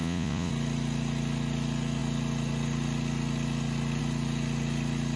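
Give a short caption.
Portable generator's Briggs & Stratton engine running steadily at its governed speed, the speed that sets the output frequency near 60 hertz.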